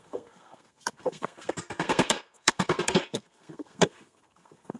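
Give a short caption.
Hammer striking Alligator RS125 belt lacing to fasten it onto a conveyor belt.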